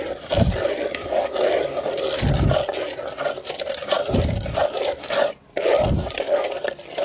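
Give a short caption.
A wooden spoon stirring thick rice-flour batter in an unglazed clay pot: continuous wet scraping and squelching against the pot wall.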